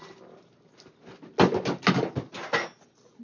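A loud run of crunching and crackling about one and a half seconds in, lasting just over a second: a whole dill pickle being bitten and chewed close to the microphone.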